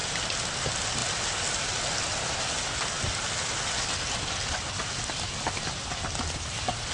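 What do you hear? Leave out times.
Beef cubes and vegetables sizzling in an oiled frying pan: a steady frying hiss with scattered pops and crackles, easing slightly as it goes on.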